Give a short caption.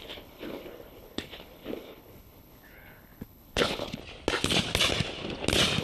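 Shotguns firing from several guns along the line: scattered single shots and two dense volleys, each report echoing. The shots come far faster than one gun could fire them.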